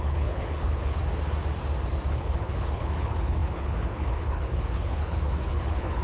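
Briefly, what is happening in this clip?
Small birds chirping at intervals over a steady low rumble.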